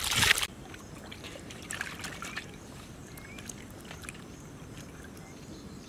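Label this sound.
pouring water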